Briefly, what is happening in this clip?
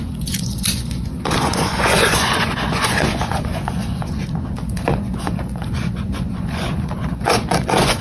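Cardboard shipping box being handled and torn open by hand: scattered rustles, scrapes and knocks.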